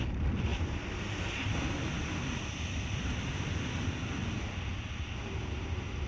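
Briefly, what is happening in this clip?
Wind noise on a camera microphone during a parachute descent under canopy: a steady, loud low rumble with hiss, swelling and easing slightly.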